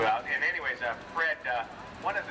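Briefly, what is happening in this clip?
Unlimited hydroplane's Rolls-Royce aircraft engine running at speed, a steady drone.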